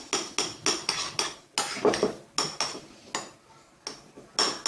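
A spoon stirring a creamy mixture in a glass bowl, clinking against the glass in quick repeated strikes, about two to three a second, with a pause of about a second near the end.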